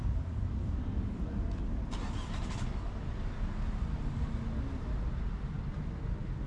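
Car traffic on a car-park road: a steady low rumble, with a brief louder hiss about two seconds in.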